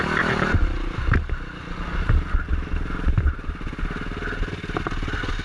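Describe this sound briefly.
Dirt bike engine running, rising and falling in pitch over uneven riding, with a dense low rumble and many short knocks.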